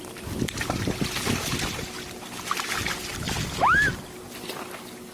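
A gull gives one loud call that sweeps up and then down, about three and a half seconds in, over scattered splashing and wing flaps of gulls landing and taking off on the water. A faint steady low hum runs underneath.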